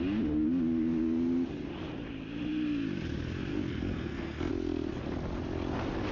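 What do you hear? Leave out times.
MX2-class motocross bike engine running hard, its pitch rising and falling over and over as the throttle opens and closes through the track's sections.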